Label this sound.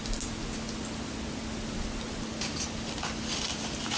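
shrimp peeling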